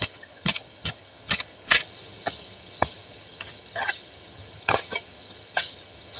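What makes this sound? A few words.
knocks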